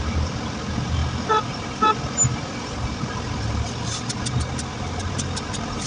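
Steady engine and road rumble heard from inside a moving car, with two short car-horn toots about a second in, half a second apart. Faint light clicking sounds over the second half.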